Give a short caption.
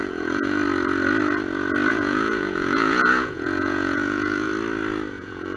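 Honda XR250R enduro motorcycle's single-cylinder four-stroke engine revving up and down under way on a rough dirt trail, with the bike clattering over the ground.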